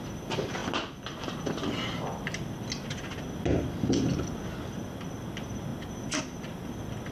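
A steel bottle jack and a car wheel being handled: a few separate knocks and clicks, the loudest a pair of knocks about three and a half seconds in, with another click about six seconds in. A faint steady high tone runs underneath.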